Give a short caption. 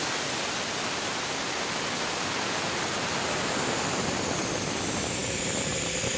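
Tanabe H-74 two-stage reciprocating marine air compressor, driven by an electric motor, running on a test bed: a steady loud mechanical running noise with a heavy hiss.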